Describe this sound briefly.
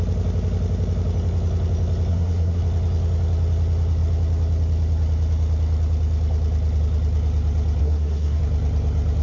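A 5.7 L Hemi V8 idling just after a cold start, through an exhaust with the muffler deleted but the resonators and catalytic converters still in place, giving a loud, steady deep rumble from the dual rear tailpipes.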